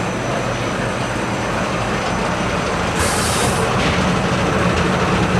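Chocolate-moulding production line machinery running steadily, with a short burst of hissing about three seconds in.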